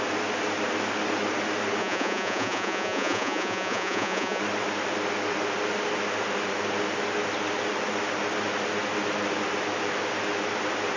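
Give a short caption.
Steady rush of blown air with a low steady motor hum under it, from a running electric fan.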